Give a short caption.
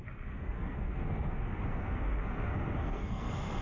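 Steady rush of a waterfall pouring into its rocky pool and the churning water around it, with wind rumbling on the microphone.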